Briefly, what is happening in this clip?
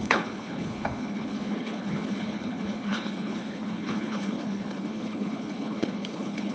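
A can of Bia Hà Nội beer cracked open by its pull tab.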